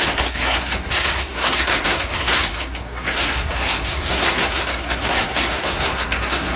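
Dorayaki pancakes cooking on a hot griddle: soft, scattered crackling over a steady low hum.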